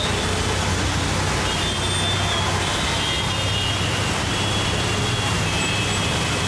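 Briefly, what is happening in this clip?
Steady traffic noise from a congested road: many vehicles running on a wet road, an even, unbroken roar of engines and tyres.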